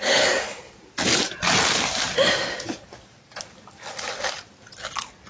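A person biting and chewing rice thins (thin puffed-rice crackers), giving several short, quiet crunches.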